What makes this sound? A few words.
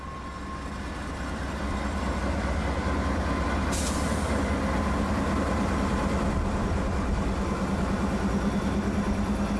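freight train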